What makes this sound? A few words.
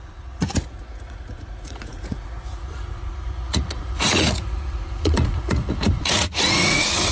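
power driver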